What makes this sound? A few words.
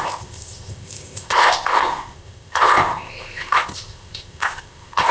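toy car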